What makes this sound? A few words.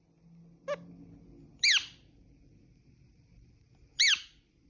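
parakeet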